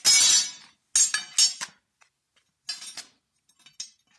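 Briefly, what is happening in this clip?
Bent steel tube scrolls being set down on a concrete floor, clinking and clattering against the floor and each other in a handful of sharp metallic knocks.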